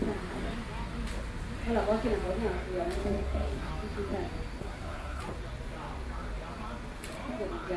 康定路, Taipei City, Taiwan - Flea Market
31 October 2012, 19:41